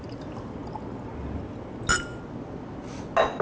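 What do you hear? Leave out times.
Hibiki whisky poured from its glass bottle into a small glass.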